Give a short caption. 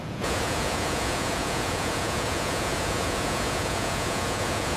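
Turbofan jet engine running on a test stand, a steady rushing noise with no beat.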